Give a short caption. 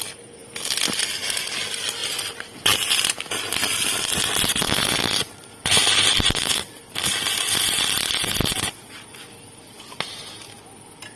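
Stick (arc) welding on a steel pipe joint.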